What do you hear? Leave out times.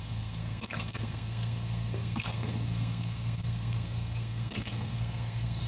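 A pestle pounding pomegranate seeds in a stone mortar, crushing them to a wet pulp.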